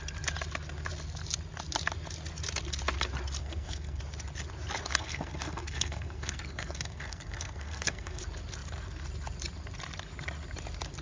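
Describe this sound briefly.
Scissors snipping through small climbing perch as they are cleaned: scattered sharp snips and clicks of the metal blades, over a steady low rumble.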